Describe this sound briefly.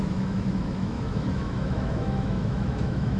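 Beef patties sizzling on a flat-top griddle over a steady low hum of commercial kitchen machinery.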